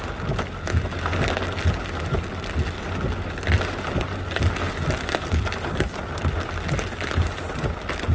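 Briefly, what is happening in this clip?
Rain drumming on a car's roof and windscreen, heard from inside the moving car: a steady wet hiss with many irregular dull drop thuds.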